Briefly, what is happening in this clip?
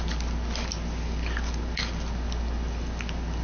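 Mouth sounds of someone eating cotton candy: scattered wet clicks and lip smacks.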